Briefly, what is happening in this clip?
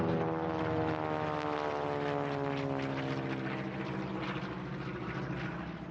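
A Grumman TBM-3E Avenger's Wright R-2600 radial engine and propeller.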